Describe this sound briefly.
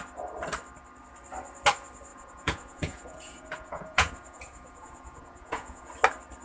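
Hands plugging in a TV's power cord and handling its cables and test leads around the circuit board.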